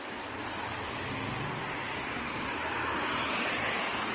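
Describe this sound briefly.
Road traffic on a multi-lane road: a steady wash of tyre and engine noise from cars passing close by.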